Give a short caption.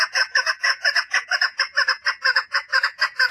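Female chukar partridge calling for a mate: a few separate clucking notes.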